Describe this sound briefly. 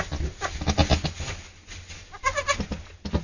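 A goat doe and her newborn kid calling.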